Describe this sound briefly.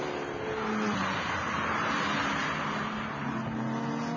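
Toyota Corona's 2JZ-GE straight-six on individual throttle bodies, driven hard on a race circuit.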